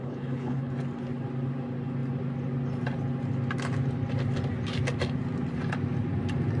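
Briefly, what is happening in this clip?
Steady low hum of a running ceiling fan, under rustling and scattered clicks and knocks as items are rummaged through and pulled out of a bag.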